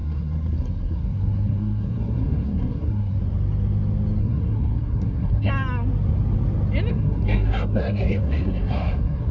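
Steady low hum of a car running, heard from inside the cabin. A high-pitched voice sounds briefly about five and a half seconds in and carries on for a few seconds.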